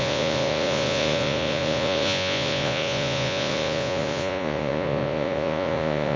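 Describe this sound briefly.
Portable CNC gantry cutting machine's torch cutting through thick steel plate: a steady loud hiss with a constant whine.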